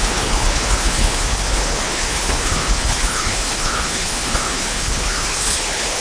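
A crow cawing: a run of short caws, about two a second, starting a little before the middle, over a steady background hiss.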